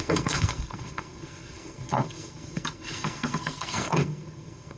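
A few sharp clicks and knocks as an RV fridge's freezer door is unlatched and swung open and a hand reaches inside.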